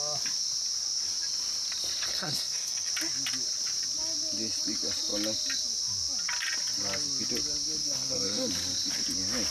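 Insects droning steadily at a high pitch, with quiet voices underneath and a few light knocks.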